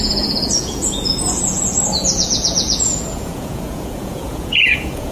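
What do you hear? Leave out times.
Aviary finches calling.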